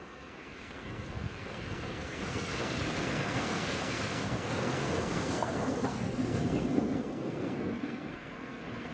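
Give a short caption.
LNER A3 steam locomotive Flying Scotsman and its support coach passing at moderate speed, with wheels clattering over the rails and steam hissing.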